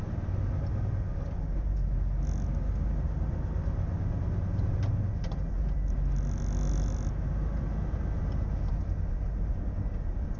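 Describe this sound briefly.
Volvo FH truck's engine and road rumble, heard inside the cab while driving. The low engine note shifts up and down as speed changes.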